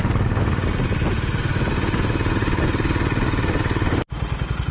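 Honda CB350RS's single-cylinder engine running under way uphill, a steady fast low thumping beat over road noise. The sound cuts out for an instant about four seconds in, then carries on.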